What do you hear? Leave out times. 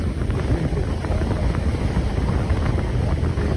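Steady rumble of a fast passenger ferry under way, with wind buffeting the microphone.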